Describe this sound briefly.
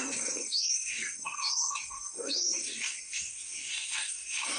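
Small birds calling in the open.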